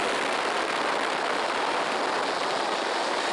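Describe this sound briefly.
Motorcycle cruising at steady speed, heard from the rider's seat: a loud, even rush of wind and road noise over the engine, with no changes in pace.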